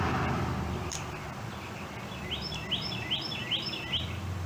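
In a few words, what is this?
bird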